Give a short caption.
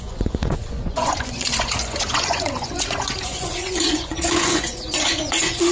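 A few light knocks.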